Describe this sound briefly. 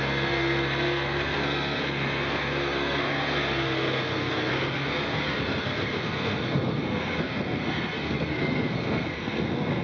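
Quad bike (ATV) engines running, a continuous engine drone that shifts up and down in pitch with the throttle, mixed with heavy rumble and noise on the camera microphone.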